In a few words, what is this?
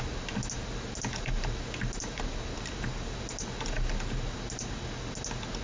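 computer keyboard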